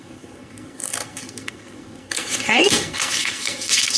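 Scissors making a few short snips into stiff cardstock along its score lines, with the rustle of the card being handled.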